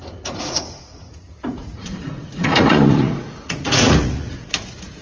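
Small cordless driver running in two short bursts, about two and a half and three and a half seconds in, as it turns a bolt into the grille's mesh panel frame. A few light metal clicks and rattles of hardware come before it.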